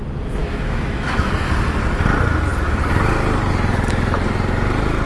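Motorcycle setting off and riding along the road: the engine noise builds over the first second or so, then runs steadily.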